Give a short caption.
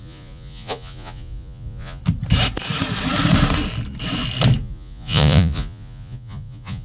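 Handling noise from a washing machine motor being reassembled and screwed back together.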